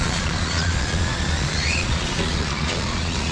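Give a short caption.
Distant radio-controlled electric stadium trucks racing: faint motor whines rising and falling in pitch over steady background noise.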